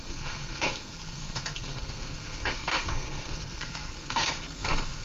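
A handful of faint, irregularly spaced clicks and ticks over a low steady hum.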